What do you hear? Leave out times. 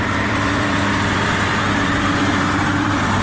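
Kobelco crawler excavator's diesel engine running steadily while it digs a drainage channel in wet soil.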